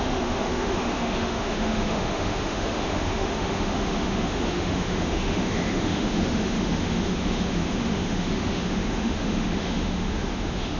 allotment, Treptow, Berlin - garden ambience
lovely garden plot, this spot is directly affected by the planned motorway, the two houses at the end of nearby Beermannstr. will disappear too.
Sonic exploration of areas affected by the planned federal motorway A100, Berlin.
(SD702, Audio technica BP4025)
Deutschland, European Union, 17 May 2013